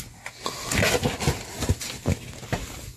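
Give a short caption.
A dog close to the microphone while being petted: scattered soft knocks, clicks and rustling.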